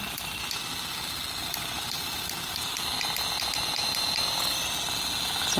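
Mini massage gun running with a faint steady motor hum, with a run of short sharp clicks that come scattered at first and then about five a second a little past the middle.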